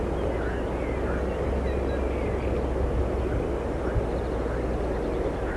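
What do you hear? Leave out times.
Riverside outdoor ambience: a steady wash of noise over a constant low rumble, with many short faint chirping calls scattered throughout.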